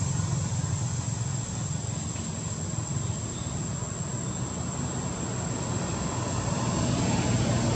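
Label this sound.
vehicle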